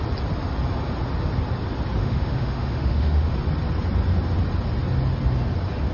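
Gas pump dispensing gasoline: a steady low rumble with a hiss of fuel flowing through the pump and hose.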